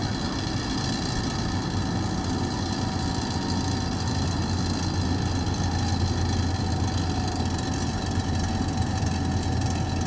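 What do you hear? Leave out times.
Uganda Airlines CRJ900 regional jet running on the ground while parked.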